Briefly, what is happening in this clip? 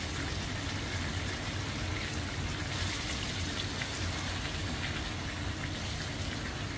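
Chicken pieces in tomato sauce and water sizzling and bubbling steadily in a frying pan over a gas flame.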